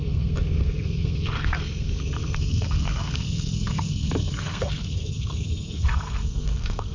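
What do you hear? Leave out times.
Kayak being paddled on calm lake water: irregular splashes as the paddle blades dip and pull, with water dripping and trickling off the blades, over a steady low rumble.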